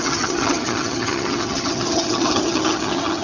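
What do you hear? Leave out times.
Captain 8G compact tractor's engine running steadily under load, driving a rear-mounted rotavator whose spinning blades churn soil and straw.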